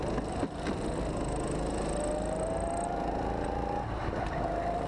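Go-kart engine heard onboard, revving with a rising pitch as the kart accelerates, dropping about four seconds in and then climbing again, over a loud rough rumble. A sharp knock comes under a second in.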